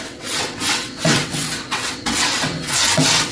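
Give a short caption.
Rapid back-and-forth rubbing strokes of a brush over a dark metal baking tray as it is greased with fat.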